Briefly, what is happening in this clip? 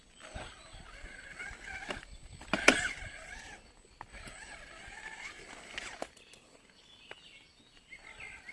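RC rock crawler's small electric motor and gears whining on and off as it crawls over rocks, with scattered knocks of tyres and chassis on stone.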